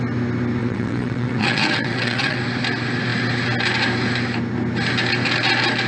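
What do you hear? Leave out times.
Myford 254 lathe running with a steady hum.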